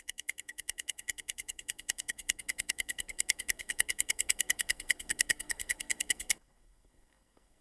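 Smartphone alarm sounding in rapid, evenly spaced high beeps that grow steadily louder, then stop suddenly about six seconds in as it is switched off.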